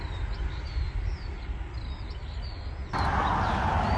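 Small birds chirping over and over in short, high calls above a low rumble. About three seconds in, a louder steady rush of motorway traffic sets in abruptly.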